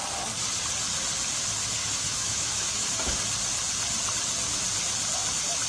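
Steady outdoor background noise: a constant high hiss over a low hum, with one short knock about three seconds in.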